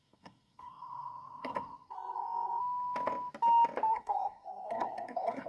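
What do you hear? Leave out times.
Keyboard notes from a MIDI keyboard sounding through a Bluetooth speaker. After a quiet start with a few knocks, two long high notes are held.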